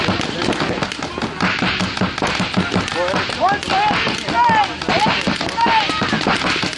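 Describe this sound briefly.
Paintball markers firing in rapid, near-continuous strings of pops from several guns at once.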